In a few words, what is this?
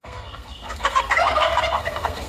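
chicken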